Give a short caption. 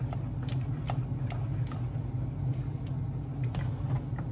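Thick oatmeal being stirred with a metal spoon in a stainless steel pot: scattered soft clicks and plops, irregular, over a steady low hum.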